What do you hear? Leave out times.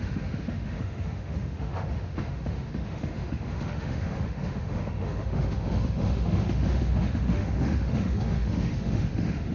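Freight train cars rolling past: a steady rumble with rapid clickety-clack of wheels over the rail joints and a few brief clanks.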